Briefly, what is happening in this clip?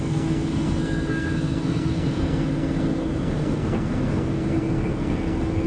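Doosan DX225LCA excavator running, its diesel engine and hydraulics giving a steady droning hum.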